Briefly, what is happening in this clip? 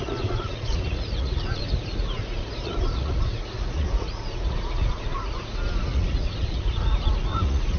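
Great crested grebes calling with harsh, honking calls during their head-shaking courtship display, among many short high bird calls.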